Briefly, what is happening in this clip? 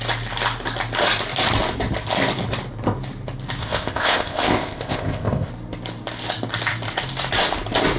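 Trading card packs and their packaging being torn open and handled: irregular crinkling and sharp clicks, a few louder snaps among them.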